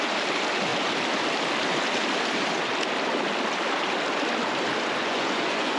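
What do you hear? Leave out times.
Mountain stream rushing over rocks, a steady, even sound of flowing water.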